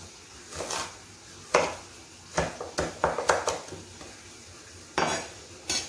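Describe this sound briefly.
Kitchen knife chopping an onion on a wooden cutting board.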